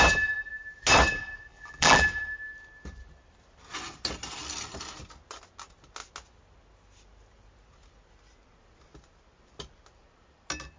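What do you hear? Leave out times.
A baseball bat striking a 10-inch nylon surf fin set in a clear polycarbonate fin box.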